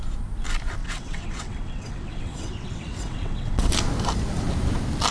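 Scattered crisp cuts and snaps of hand blades going through taro stems and hilsa fish, a few sharp clicks over a low steady rumble.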